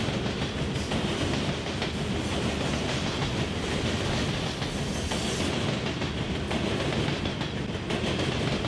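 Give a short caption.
Loaded coal hopper cars of a freight train rolling steadily across railroad diamond crossings, the wheels clattering over the crossing joints.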